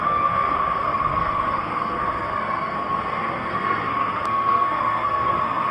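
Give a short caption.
B-52H bombers' TF33 turbofan jet engines running as the aircraft taxi: a steady high whine over a broad rushing noise.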